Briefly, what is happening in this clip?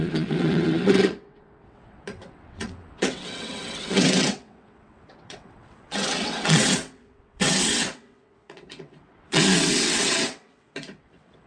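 A DeWalt cordless driver running in six short bursts.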